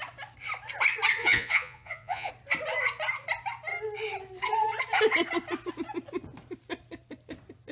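Person laughing and giggling in bursts, breaking into a run of quick ha-ha pulses about four and a half seconds in that fades near the end.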